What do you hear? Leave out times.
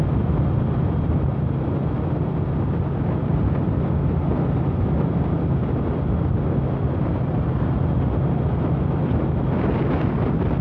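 Yamaha MT-07's parallel-twin engine running at a steady cruising speed, with heavy wind noise on the microphone.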